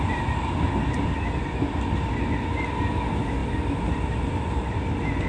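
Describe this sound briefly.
Seibu 30000 series electric train running along the line, heard from inside the front car: continuous rumble of wheels on rails.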